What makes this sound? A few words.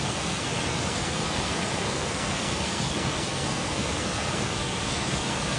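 rushing water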